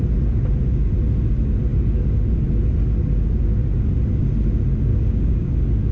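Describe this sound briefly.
Airplane cabin noise: a steady, loud, low drone of engine and rushing air, with a faint constant hum.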